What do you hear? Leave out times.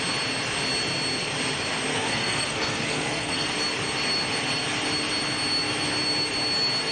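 Steel-bar induction heating and quenching line running: a steady, unbroken industrial din with a constant high whine over it.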